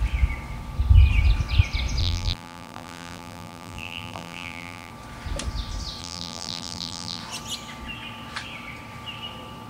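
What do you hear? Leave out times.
Birds chirping and twittering in short, repeating phrases, faint, with a few soft low thumps.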